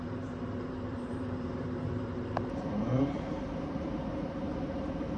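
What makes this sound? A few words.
hum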